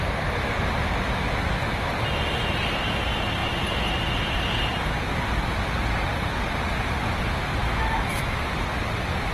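Steady low rumble of distant city traffic, with a faint thin high tone for a few seconds near the start.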